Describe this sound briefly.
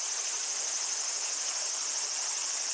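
Cicadas singing in a steady, unbroken high chorus over the soft, even trickle of a small forest stream.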